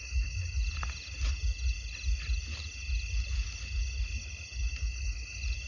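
A chorus of night insects: several steady, high-pitched trills sounding together, over a low rumble.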